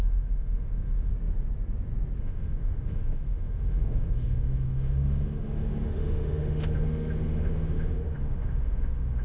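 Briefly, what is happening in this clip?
Car engine and road rumble heard from inside a moving car.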